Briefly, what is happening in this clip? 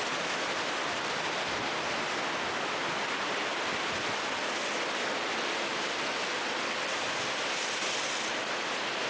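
Rough sea surging and washing against a stone seawall: a steady, continuous rush of churning surf.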